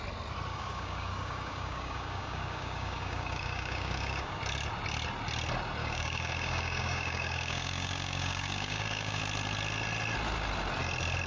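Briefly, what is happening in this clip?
Massey Ferguson 240 tractor's diesel engine working under heavy load, pulling a loaded sand trolley stuck in mud.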